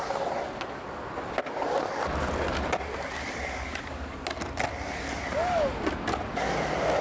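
Skateboard wheels rolling and carving on a concrete bowl, a steady rumble broken many times by sharp clacks of the board and trucks hitting the coping and the concrete.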